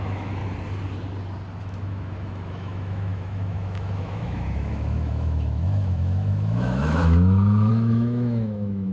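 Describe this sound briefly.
Ferrari 458 Speciale Aperta's naturally aspirated V8 idling steadily.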